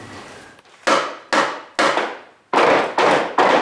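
Six sharp percussive hits, each fading quickly, spaced about half a second apart and starting about a second in.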